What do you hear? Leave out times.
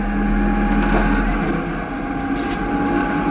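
Claas Arion 640 tractor's six-cylinder diesel engine and drivetrain running under way, heard from inside the cab.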